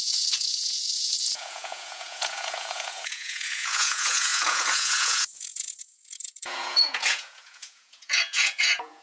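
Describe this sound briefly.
Bacon and an egg frying in a pan, a steady sizzle that swells and drops several times, with a few knocks of a utensil against the pan.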